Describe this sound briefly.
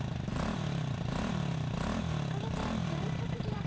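Honda Thai Cub 100EX horizontal single-cylinder engine, taken out to 110cc and fitted to a Little Cub, running on its stock carburettor.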